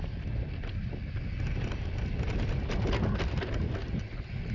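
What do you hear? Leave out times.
Mountain bike ridden fast over a dirt trail, heard from an on-board camera: heavy wind rumble on the microphone, with scattered clicks and rattles from the bike over the rough ground.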